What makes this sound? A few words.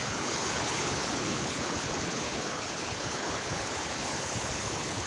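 ocean surf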